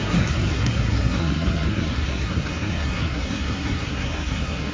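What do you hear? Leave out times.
Freight train passing close by: a continuous rumble of wagons with wheels clicking over the rail joints, swelling and easing several times.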